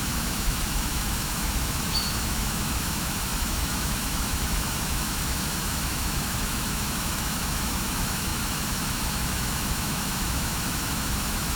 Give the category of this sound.
Soundscapes > Nature